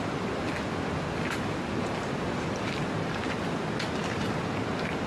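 Steady rush of flowing water from a rainforest river or falls, with a few short, sharp clicks scattered through it.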